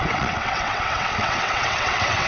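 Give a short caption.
Small crawler bulldozer's diesel engine running steadily as it pushes a pile of dirt and rock, with a dense clatter throughout.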